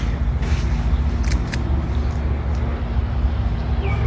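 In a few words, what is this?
slingshot target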